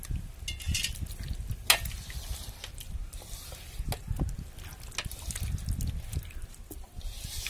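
A hand mixing chicken pieces into a thick, wet ground-masala paste in a metal vessel: irregular squelching and squishing, with small clicks and scrapes against the pot and one sharper click about two seconds in.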